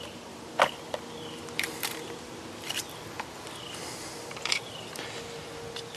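A few sharp clicks and knocks, the loudest about a second in, from a hunter shifting about with his bow and gear. Short high chirps falling in pitch repeat about once a second behind them, over a faint steady hum.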